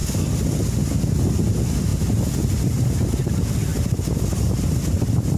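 Wooden river taxi boat's engine running steadily under way, a loud low drone, with wind on the microphone.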